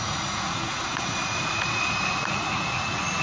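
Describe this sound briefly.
Turbine engine of a large radio-controlled scale EC135 model helicopter starting up.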